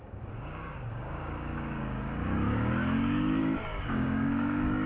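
2017 Moto Guzzi V7 III's air-cooled transverse V-twin accelerating hard through the gears on a 0–100 km/h run, revs climbing and growing louder, with one upshift near four seconds in where the pitch drops and then climbs again.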